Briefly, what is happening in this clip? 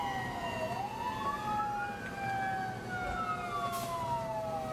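Fire engine sirens wailing while the engine drives on an emergency response, heard from inside the cab. Two wails overlap.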